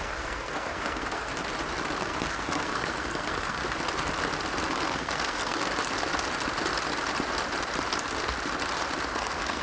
Sound effects > Natural elements and explosions
Heavy Rain with water dripping on a saturated coy mat recorded with a Zoom H6